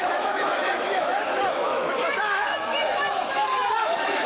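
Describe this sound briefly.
Uproar in a large parliamentary chamber: many members shouting and talking over one another at once, a steady din of overlapping voices.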